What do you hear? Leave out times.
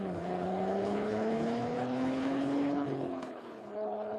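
Car engine accelerating hard through the gears.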